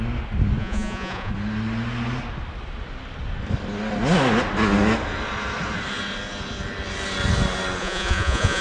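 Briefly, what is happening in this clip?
Dirt bike engine approaching, growing louder with revs rising and falling.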